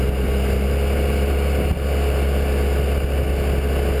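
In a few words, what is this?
scooter engine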